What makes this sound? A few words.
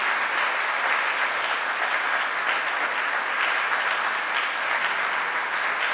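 applause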